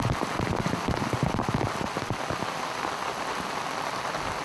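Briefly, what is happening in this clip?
Heavy rain falling on a flooded street.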